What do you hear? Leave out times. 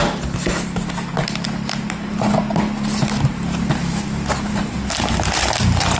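Plastic bag of tiny building bricks crinkling and crackling as it is handled, with scattered clicks and rustles of the cardboard box being opened.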